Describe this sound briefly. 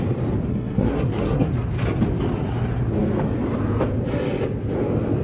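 Freight train rolling past, steel wheels clacking over rail joints, with a steady low drone and occasional clanks.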